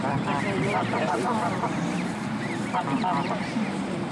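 Canada goose honking angrily: a run of quick honks in the first two seconds and another short run about three seconds in.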